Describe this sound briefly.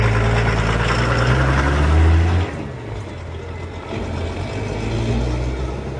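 Pinzgauer 716 4x4 driving past close by.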